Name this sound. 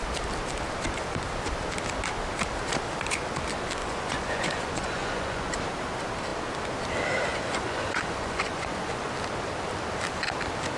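grass tearing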